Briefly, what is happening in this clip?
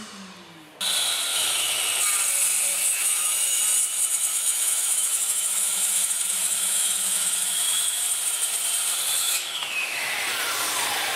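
Bosch plunge-cut circular saw running at reduced speed as it cuts an HPL laminate sheet along a guide rail.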